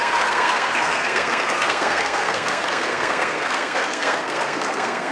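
Audience applauding: dense, steady clapping from a large crowd that eases off a little toward the end.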